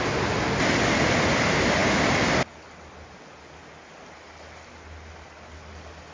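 Loud, steady rush of fast-flowing river water, which cuts off suddenly about two seconds in to a much quieter steady hiss with a faint low rumble.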